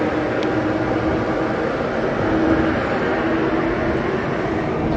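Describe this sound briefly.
Running noise of a Scania K410IB double-decker coach heard inside its cabin on the move, a steady drone with an engine note that slowly rises and falls.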